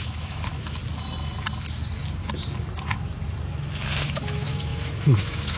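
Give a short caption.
Macaques moving over grass and dry leaves close by: scattered rustles and light clicks.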